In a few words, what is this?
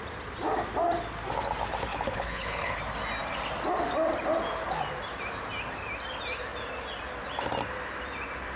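animal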